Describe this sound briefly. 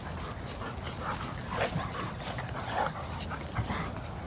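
A dog and a small black pig wrestling in play on grass: a run of short dog whimpers and yips.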